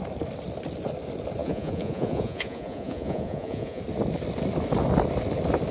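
Steady rumbling noise of moving fast along an asphalt street, with wind on the microphone and scattered small clicks, slowly growing louder.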